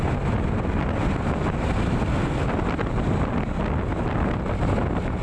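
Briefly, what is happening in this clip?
Steady wind rushing over the microphone, with road and engine noise from a moving vehicle.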